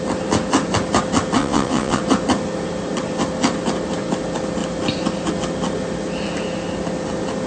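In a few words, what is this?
felting needle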